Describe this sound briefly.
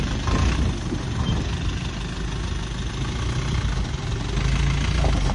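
Engine of a small truck loaded with firewood logs, running under load over a rough dirt track and rising and easing with the throttle several times.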